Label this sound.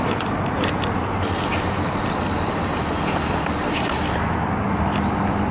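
traffic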